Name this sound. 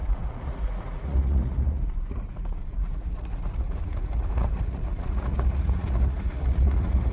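wind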